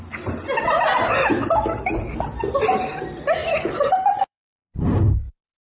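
A person laughing and chuckling in short breathy bursts, cut off abruptly, then a brief low whoosh of the TikTok end-screen sound.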